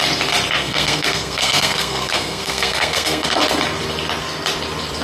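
Curry leaves and green chillies spluttering and crackling in hot oil in a nonstick pan, stirred with a wooden spatula. The crackles are densest for the first few seconds, then thin out.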